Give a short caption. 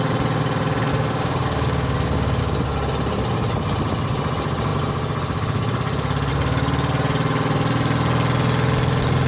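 Inboard engine of an outrigger fishing boat (bangka) running steadily as the boat travels under way.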